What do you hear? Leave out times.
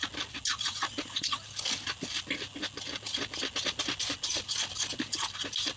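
Soft white frost ice being chewed, a dense, unbroken crackling crunch, with a metal spoon scooping through the ice.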